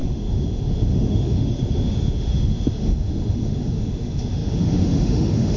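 Thunder rumbling low and long without a sharp crack, over a faint hiss of rain.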